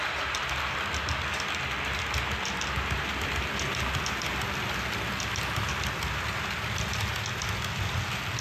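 HO-scale model train running on the layout's track: a steady low rumble with scattered light clicks.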